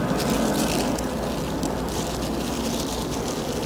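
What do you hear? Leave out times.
Thin clear plastic film crinkling in irregular bursts as it is wrapped tightly around a ball of damp sphagnum moss, over a low steady background rumble.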